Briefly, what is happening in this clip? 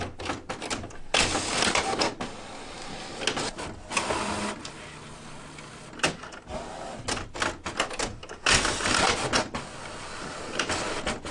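Canon inkjet printer running a print job, whirring and clicking as it feeds the paper and prints.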